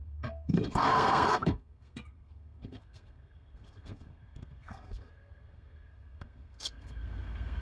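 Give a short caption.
Handheld gas torch burning with a steady hiss while it heats a bent steel steering shaft clamped in a vise, to soften it for straightening.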